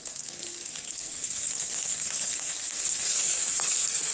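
Frying sizzle in a hot wok as boiled rice is tipped in onto scrambled egg and vegetables. The sizzling grows louder about one and a half seconds in.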